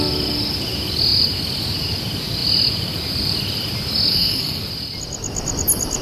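Crickets chirping at night, faint: a steady high chirring with a louder chirp about every second and a half. Near the end it gives way to a faster, evenly pulsing insect trill, with one short, very high bird note.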